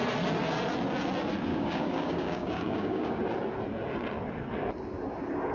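Loud jet-engine noise of a fighter jet flying past, a dense rushing roar with no clear pitch. It thins and drops about five seconds in.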